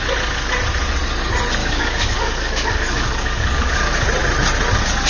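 A car engine idling steadily, a low rumble, with a few sharp clicks over it.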